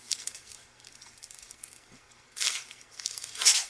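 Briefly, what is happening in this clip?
Foil wrapper of a Panini Legacy football card pack crinkling in the hands.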